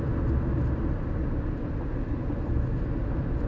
Louisville, CO, USA - Silence of a Prius
4 February, 09:21